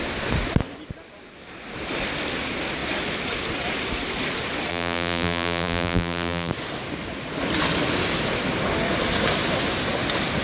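Swimmers splashing through the water of an indoor pool, a steady wash of water noise. A sharp knock about half a second in, and the sound drops away for about a second before the splashing returns, a little louder from about seven and a half seconds in.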